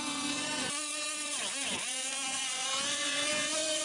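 Petrol engine of a radio-controlled model speedboat running at high revs, a steady high-pitched whine. Its pitch dips sharply and climbs back about one and a half to two seconds in.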